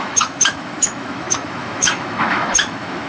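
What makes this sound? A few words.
animal chirps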